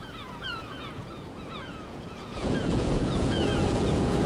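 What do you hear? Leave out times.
Ocean surf breaking on a sandy beach, with wind on the microphone.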